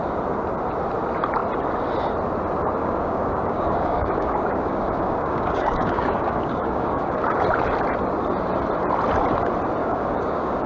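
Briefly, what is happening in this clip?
Fast-flowing river current rushing steadily, with brief louder gurgles now and then.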